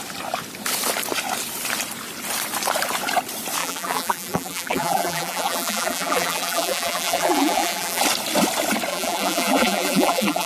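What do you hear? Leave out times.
Shallow water sloshing and splashing irregularly as feet wade through it and hands reach into it.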